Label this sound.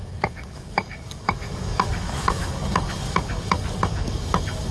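knocking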